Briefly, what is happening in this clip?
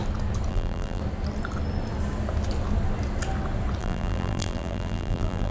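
Close-miked eating sounds: wet chewing and squishing of food.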